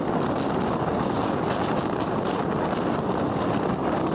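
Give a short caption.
Steady rumble and rush of a passenger train running at speed, wheels on the rails, heard from the coach window with wind noise on the microphone.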